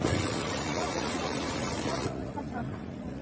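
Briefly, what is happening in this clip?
Voices of onlookers at a ship launch.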